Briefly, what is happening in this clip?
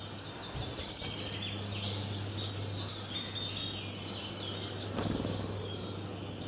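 Birds chirping and singing.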